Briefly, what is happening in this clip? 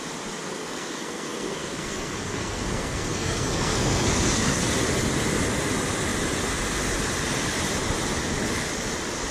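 Sea surf breaking and washing over shore rocks, mixed with wind buffeting the microphone.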